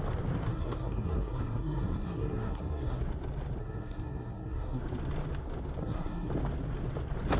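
Daihatsu Atrai kei van with a turbocharged 660cc engine driving slowly over a rough dirt track, heard from inside the cab: a steady engine and tyre rumble with a few light rattles, and a sharper jolt near the end.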